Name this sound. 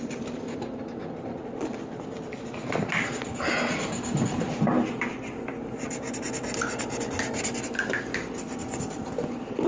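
marker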